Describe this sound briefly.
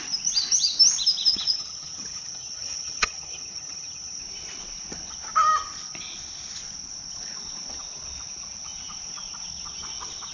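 Outdoor garden ambience: a steady high insect drone, like crickets.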